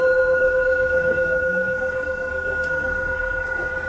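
Small hand-held Tibetan singing bowl, tuned to C5 at about 519 Hz, ringing on after being struck and slowly fading, its steady tone wavering regularly.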